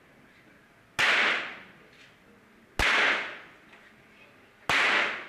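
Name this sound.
pistol shot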